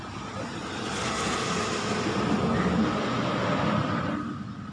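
A rushing background noise that swells about a second in, holds, and fades away about four and a half seconds in, with a faint steady tone running through it.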